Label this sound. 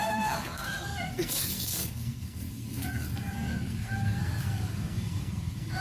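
rooster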